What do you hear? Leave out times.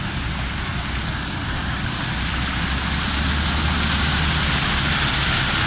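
Motor scooter riding through floodwater on a road.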